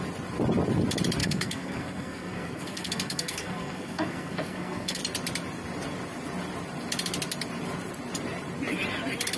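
Ratchet chain binder being worked to tension a load chain: its pawl clicks in quick runs about every two seconds as the handle is swung. A heavier clank comes about half a second in.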